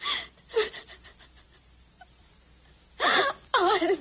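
A young woman sobbing: two sharp gasping breaths near the start, then a loud gasp and a wavering, quavering cry near the end.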